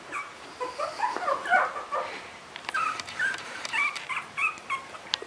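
Three-week-old Russian Toy puppies whimpering: a run of short, high, squeaky cries, a few a second.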